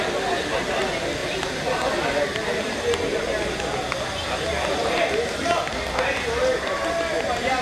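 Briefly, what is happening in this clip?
Speech only: people talking continuously, with no other distinct sound standing out.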